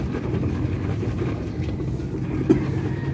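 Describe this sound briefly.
Liquid sloshing and rattling inside a plastic hand-pump pressure sprayer as it is tipped back and forth to shake it.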